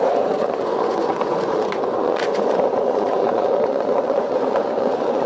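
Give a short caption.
Skateboard wheels rolling steadily over street pavement, broken several times by sharp clacks of the board.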